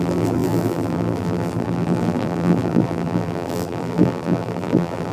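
Low, steady drone of a Nissan Patrol's 5.6 L V8 petrol engine heard from inside the cabin as it creeps along a dirt track, with a handful of sharp knocks in the second half, the loudest about three, four and five seconds in.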